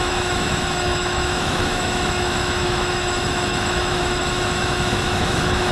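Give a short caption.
Electric motor and propeller of an RMRC Penguin FPV model plane running at a steady cruise throttle, heard from the plane's onboard camera as a constant whine with several fixed pitches over a rush of wind.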